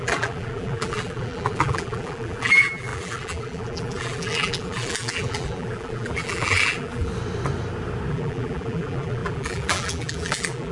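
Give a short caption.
Small metal tools clicking and tapping against a circuit board while stepper motors are desoldered and pried off. The sharp clicks come irregularly.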